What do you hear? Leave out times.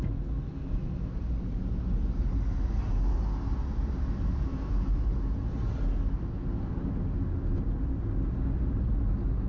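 Steady road and engine rumble of a car driving through city traffic, heard from inside the car.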